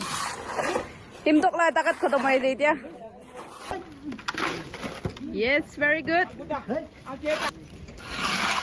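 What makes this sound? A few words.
shovel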